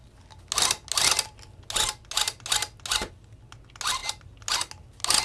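Loop pile tufting gun firing in about a dozen short bursts, punching yarn into the backing to fill in small spots.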